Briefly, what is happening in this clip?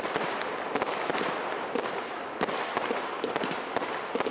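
Professional aerial fireworks display: a dense, continuous crackle of rapid pops from bursting shells.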